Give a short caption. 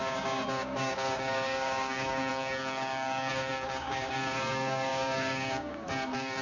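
Truck air horns sounding continuously, several tones held together.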